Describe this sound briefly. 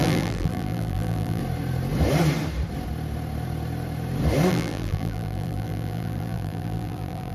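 2021 Suzuki GSX-S750's 749 cc inline-four engine starting up.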